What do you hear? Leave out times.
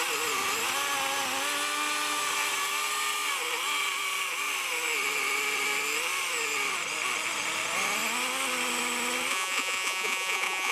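Husqvarna 120i battery-powered chainsaw cutting into a tree trunk, its motor whine dipping in pitch and recovering as the chain bites into the wood.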